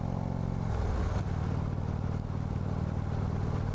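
Harley-Davidson Street Glide Special's V-twin engine running under way. Its note drops about a second in, then holds steady.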